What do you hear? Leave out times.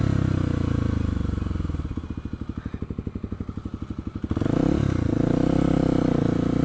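Kawasaki KLX 250's single-cylinder four-stroke engine on the move.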